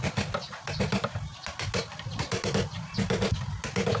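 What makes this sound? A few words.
rotary tool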